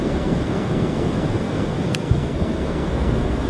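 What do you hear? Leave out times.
Steady rush of fast river current.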